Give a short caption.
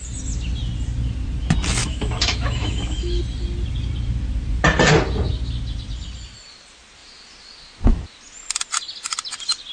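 Small clicks and knocks of a model tractor's hitch and a miniature harrow being fitted together, over a low steady hum that cuts in and out several times, with faint bird chirps behind.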